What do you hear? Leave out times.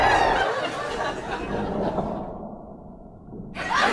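Stifled laughter and giggling.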